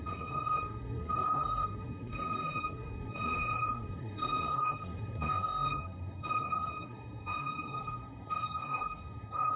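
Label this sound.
reversing alarm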